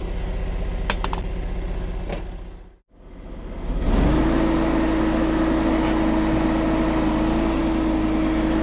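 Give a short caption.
John Deere X739 garden tractor running with its mower deck engaged, a steady whine over the engine.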